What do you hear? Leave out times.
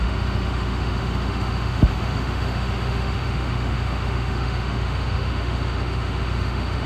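A John Deere 310K backhoe loader's diesel engine runs steadily while the backhoe boom and bucket are worked hydraulically.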